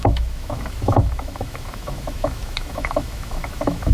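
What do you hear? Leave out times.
Handling sounds of fishing from a kayak.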